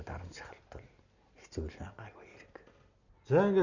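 Men's conversational speech: a few quiet, low-level words with pauses, then one louder voiced word just before the end.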